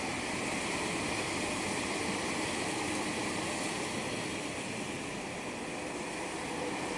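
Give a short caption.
Freight train passing: a locomotive and a long line of wagons rolling over the rails, a steady loud rumble and hiss of wheels on track.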